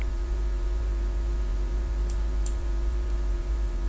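Two faint computer mouse clicks a fraction of a second apart, about two seconds in, over a steady low electrical hum.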